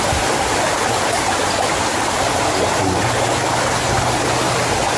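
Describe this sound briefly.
Small creek water running with a steady rush and trickle.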